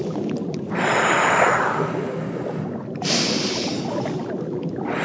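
A woman breathing slowly and audibly in and out, long deep breaths of a yoga breathing exercise, each swelling and fading over a second or two.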